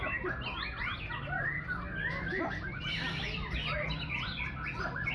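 Many caged white-rumped shamas (murai batu) singing at once on a contest hanging rack: a dense, overlapping chorus of quick chirps and whistles, over a low steady hum.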